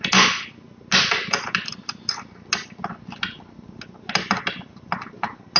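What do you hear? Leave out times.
Sharp metallic clicks and clinks of a watch main plate being fitted and settled into a small metal movement holder with tweezers.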